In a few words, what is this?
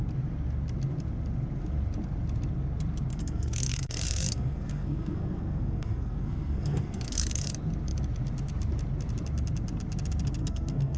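boat engine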